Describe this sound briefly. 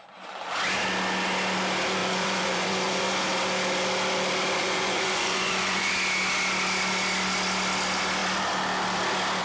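Makita DJR187 18 V brushless cordless reciprocating saw cutting through a 2 mm-wall steel rectangular tube with a metal-cutting blade: a steady motor hum with a rasping grind of blade on steel.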